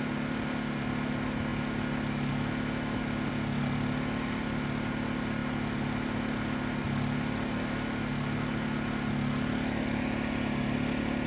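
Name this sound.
power drill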